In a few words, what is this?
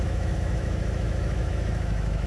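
car engine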